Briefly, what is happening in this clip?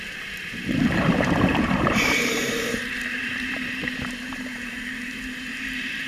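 Scuba diver breathing through a regulator, heard underwater.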